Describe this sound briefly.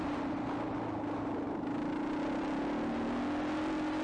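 Honda TRX400EX quad's single-cylinder four-stroke engine running loud and hard while riding.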